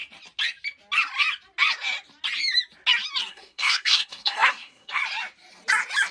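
Small Pomeranian yapping in quick, high-pitched barks, about two to three a second, with one longer yelp that rises and falls a little past the middle.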